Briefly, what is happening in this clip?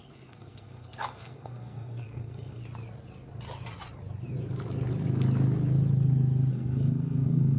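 Aluminium cookware clinking on a wood-fired clay stove.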